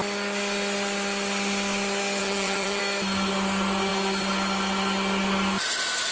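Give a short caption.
Electric random orbital sander running and sanding paint off a green pedal-tractor part, with a steady motor hum.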